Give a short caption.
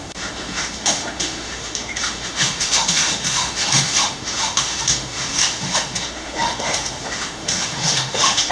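Dogs eating from stainless steel bowls: wet, clicky chewing and lapping, with the food and tongues working against the metal.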